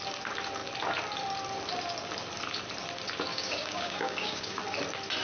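Sliced shallots and garlic sizzling in hot oil in a wok, being stir-fried until fragrant, with a spatula scraping and clicking against the pan as they are stirred.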